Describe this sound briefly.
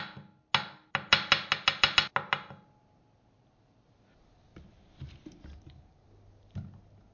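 Kitchen food-handling sounds: soft rubbing and light taps.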